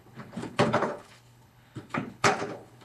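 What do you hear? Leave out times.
Irregular wooden knocks and clatter as wooden tack strips are handled and set down on bare wooden stair treads, mixed with footsteps on the steps.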